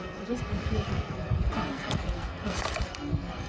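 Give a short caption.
Wind buffeting a phone's microphone: a gusty low rumble that rises and falls, with faint distant voices underneath.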